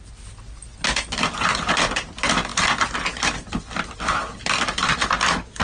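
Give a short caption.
Colouring strokes on paper.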